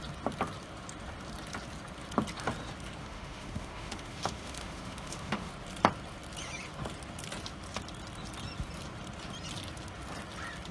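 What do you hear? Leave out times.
Mice scurrying and rustling through wood-shaving bedding.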